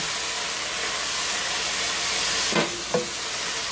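Ground beef and diced onion sizzling in a hot frying pan: a steady hiss, with one short knock about three seconds in.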